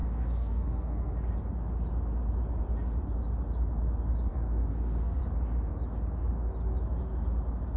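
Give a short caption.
Steady low wind rumble buffeting the microphone outdoors, with a few faint, short high chirps now and then.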